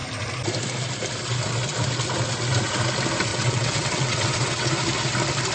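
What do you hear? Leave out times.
A thick jet of pumped water gushing and splashing into a plastic drum, over a Massey Ferguson tractor engine running steadily.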